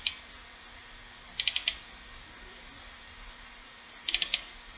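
Short runs of quick clicks on a computer keyboard: two near the start, four about one and a half seconds in, and four more near the end, over a faint steady hum.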